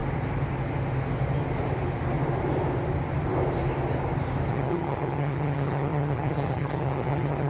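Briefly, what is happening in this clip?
Subway train running, heard from inside the car: a steady low hum under a constant rolling rumble, with a few faint clicks.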